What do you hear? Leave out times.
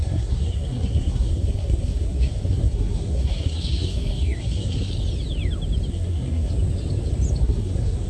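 Wild birds calling in short rapid trills of evenly repeated high notes, several times.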